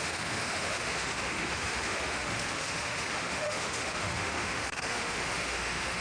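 Factory packing line running, with roller conveyors and a robotic palletizing arm. The machinery makes a loud, steady, dense hiss with faint clicks scattered through it.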